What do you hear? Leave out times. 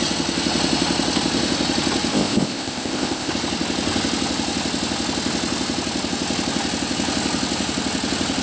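Sawmill machinery running steadily with an engine-like drone.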